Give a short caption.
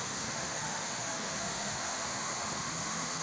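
Heavy rain pouring steadily on a flooded street, with a constant hiss, while cars and motorbikes run through the standing water, their tyres splashing and engines running.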